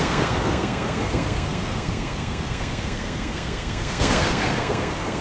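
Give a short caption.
Storm at sea: a steady, loud rush of wind, rain and surf, with about eight brief surges of breaking waves.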